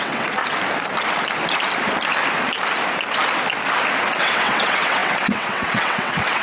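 Tennis crowd noise with scattered clapping. About five and a half seconds in, a tennis ball is bounced several times on the clay court before a serve, the first bounce the loudest.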